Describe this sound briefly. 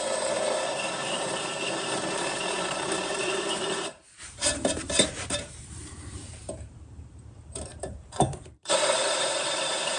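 Power drill spinning a diamond hole saw that grinds dry into a concrete roof tile.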